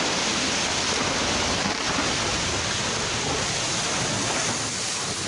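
Muddy floodwater rushing in a torrent, a steady, unbroken rush of noise.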